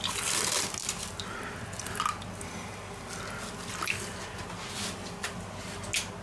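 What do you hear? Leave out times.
A hand squishing raw chicken pieces through buttermilk in a stainless steel bowl, with buttermilk trickling in from a carton.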